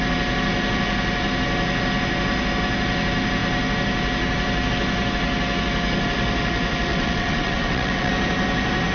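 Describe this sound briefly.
Helicopter in flight heard from inside the cockpit: a steady engine whine, with several held tones over a low rumble. The sound holds even throughout.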